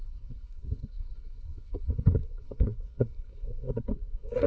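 Muffled underwater sound picked up through a camera's waterproof housing: irregular low thumps of water moving against the housing several times a second. There is a brief louder rush of water near the end.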